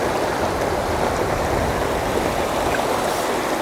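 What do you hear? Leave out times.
Fast mountain river rushing steadily over boulders and through small rapids, with an even, unbroken sound of flowing water.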